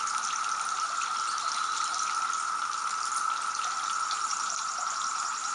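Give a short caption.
Two-tier garden fountain running: a steady trickle and splash of water spilling from the upper bowl into the basin below.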